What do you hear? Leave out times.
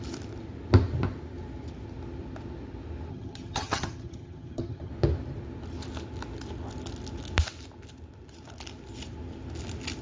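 Plastic shrink wrap being picked at and torn off a Blu-ray case. A few sharp clicks and taps of the case being handled come first.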